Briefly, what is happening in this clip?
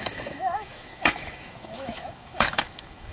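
Wood being chopped.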